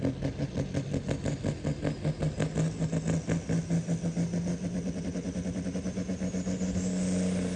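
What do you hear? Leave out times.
Turbocharged diesel engine of a Ford TW-10 hot farm pulling tractor building RPM at the line, its pulsing note slowly rising in pitch.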